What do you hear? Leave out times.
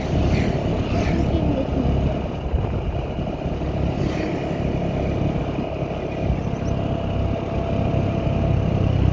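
Small motorcycle engine running steadily under way, with wind and road noise on the microphone and several brief swells of noise.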